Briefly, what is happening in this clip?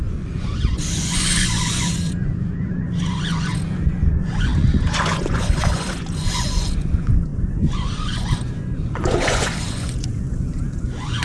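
A hooked redfish thrashing at the surface beside a kayak.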